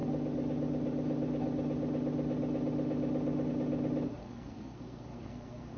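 A steady low hum of several tones with a faint regular pulse, which cuts off suddenly about four seconds in and leaves only faint hiss.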